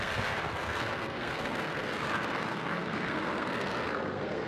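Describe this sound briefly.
F-35B's Pratt & Whitney F135 jet engine, with the lift fan engaged, during a short takeoff roll.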